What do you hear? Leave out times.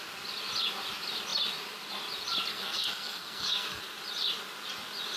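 Honeybees buzzing at the entrances of wooden hives: a faint steady hum of many bees.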